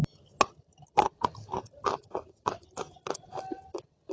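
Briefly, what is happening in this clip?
Crunching bites and chewing of dry Hyderabadi khadi, a chalky white edible clay.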